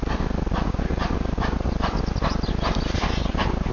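Exhaust beats of an ex-GWR steam tank locomotive working hard in the distance: short chuffs at about two to three a second, coming closer together after about two seconds, over a steady low rumble.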